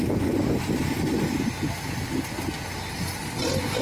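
Kubota DC105X combine harvester's diesel engine running as the machine works its way down a steep dike slope, with a rough, uneven sound. Two sharp clacks come near the end.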